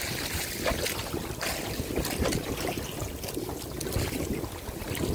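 Wind buffeting the microphone in an uneven rumble, with scattered light clicks and knocks.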